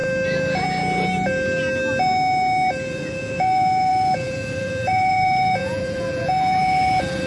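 Railway level-crossing warning alarm sounding a two-tone signal, switching between a lower and a higher tone about every three-quarters of a second. It warns that the crossing gate is about to close for an approaching train.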